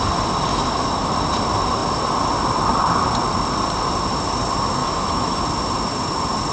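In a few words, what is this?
fox eating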